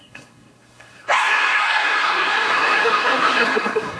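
A single voice screaming: after a brief hush, a loud, long scream starts suddenly about a second in and is held at a steady pitch for nearly three seconds.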